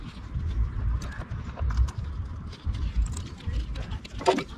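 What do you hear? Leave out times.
Small clicks and taps of carburetor parts being handled and screwed together with a hand screwdriver, over a low rumble.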